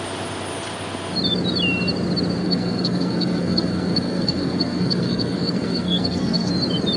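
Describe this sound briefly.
Outdoor ambience.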